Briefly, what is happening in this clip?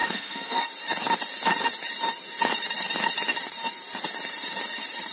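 Fiber laser marking machine cutting thin brass sheet: a dense, irregular crackling from the metal being burned through, with a steady high-pitched whine and a tone that pulses on and off over it.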